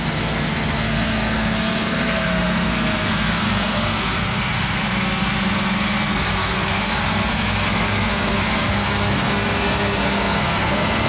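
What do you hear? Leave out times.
Ponsse forwarder's diesel engine running under load as the eight-wheeled machine drives up a trailer ramp, with a whine that slowly shifts in pitch.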